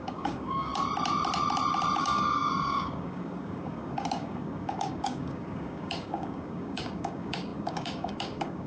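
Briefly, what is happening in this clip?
Typing.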